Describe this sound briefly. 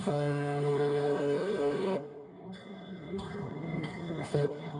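EMD F7A diesel locomotive approaching.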